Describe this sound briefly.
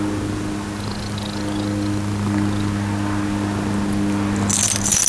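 Cat purring steadily as it is stroked.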